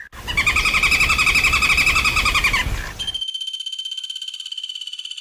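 Common flameback woodpecker calls: a loud, rapid rattling trill lasting about two and a half seconds, then a second, higher-pitched and quieter rattle of about two seconds that stops suddenly.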